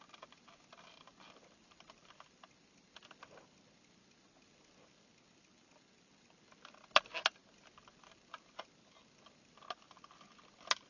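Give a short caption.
Scattered sharp plastic clicks and taps from handling a Mercedes W211 mirror housing and its glass backing.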